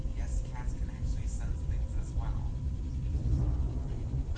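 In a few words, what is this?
cat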